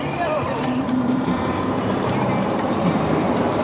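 Diesel engine of a Volvo tri-axle dump truck idling, heard from inside the cab as a steady low hum.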